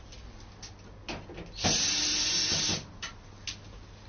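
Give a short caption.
Scattered light knocks and clicks of hands working on a washing machine.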